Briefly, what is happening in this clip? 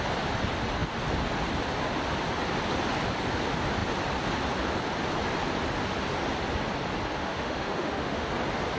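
Loud, steady rush of whitewater rapids on a fast mountain river.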